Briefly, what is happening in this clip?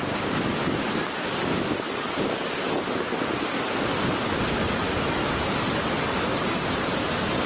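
Waterfall cascade: water rushing steadily over broad rock slabs in a continuous, even rush.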